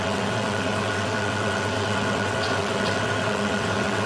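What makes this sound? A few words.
stone crusher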